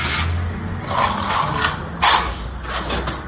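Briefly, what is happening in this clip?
Plastering trowel scraping skimming compound across a wall in several short strokes.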